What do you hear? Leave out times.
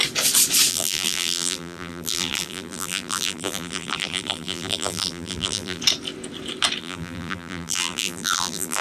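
Close-up crunching and chewing of a mouthful of rice and crispy fried strands eaten by hand, in dense, irregular crackles.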